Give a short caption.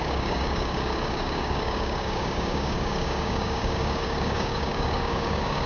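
Go-kart engine heard onboard at full throttle, its pitch rising slowly as the kart accelerates along a straight.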